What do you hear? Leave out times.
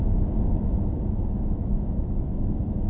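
A car being driven: steady low road noise from the tyres, with a faint engine hum underneath.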